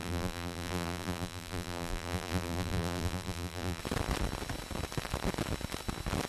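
Surface noise of an old film soundtrack: a steady hiss with dense crackle and pops, and no other clear sound.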